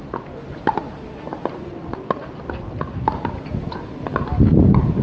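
Pickleball paddles striking the hard plastic ball in a quick, irregular series of sharp pops during a rally at the net, with a louder low rush of noise near the end.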